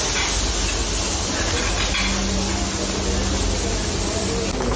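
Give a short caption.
Butterflied fish sizzling on a hot grill grate, a steady hiss that swells as the fish is laid down on the bars.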